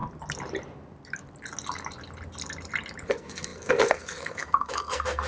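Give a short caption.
A shaken cocktail is double-strained from a metal shaker through a fine mesh strainer into a glass: the liquid trickles and drips into the glass.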